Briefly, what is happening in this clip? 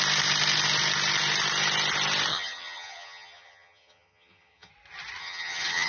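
Corded rotary hammer drill boring into a concrete floor, running steadily at full speed.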